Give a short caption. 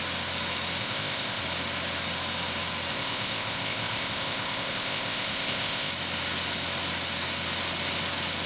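Tyrolit SK-SD hydraulic wire saw running steadily as its diamond wire cuts through a concrete pier, a continuous mechanical hum.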